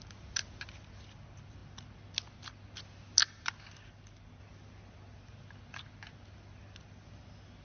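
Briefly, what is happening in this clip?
Clear slime with beads mixed in, pressed and poked by fingers.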